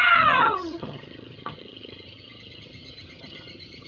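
A comedic meme sound clip edited in: a man's voice in one drawn-out cry, about a second long, that rises and then falls in pitch. Faint steady insect chirring fills the rest.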